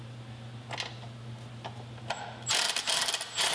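Hand ratchet on a swivel extension clicking as it works a rear motor-mount bolt: a few single clicks, then a quick run of ratcheting from about two and a half seconds in, over a steady low hum.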